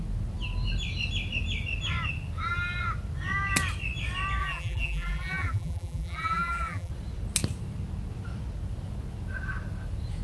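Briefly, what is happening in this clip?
A crow cawing.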